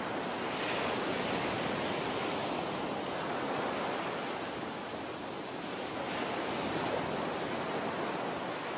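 Ocean surf: a steady rush of breaking waves that swells and eases gently, then cuts off abruptly near the end.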